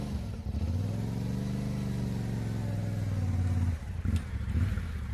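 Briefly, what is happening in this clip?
Yamaha Ténéré 700's parallel-twin engine under way off-road, the revs rising and falling again and again as the throttle opens and closes.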